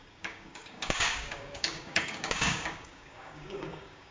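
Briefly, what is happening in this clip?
Metal kettle, just filled with water, being set on a gas stove's burner grate to boil: scattered sharp clanks and knocks.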